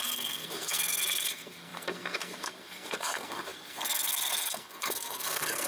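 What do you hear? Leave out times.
Red oak knife handle being hand-sanded: a strip of abrasive rubbed back and forth around it gives a hissing rasp that comes in stretches broken by short pauses.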